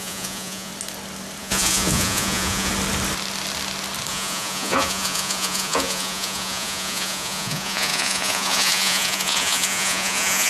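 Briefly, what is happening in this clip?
Aubergine wedges frying in hot oil in a wok.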